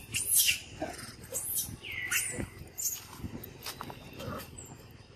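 Macaque monkeys giving short, high-pitched squealing cries, several falling calls loudest in the first second, then fainter calls with scattered rustles and taps.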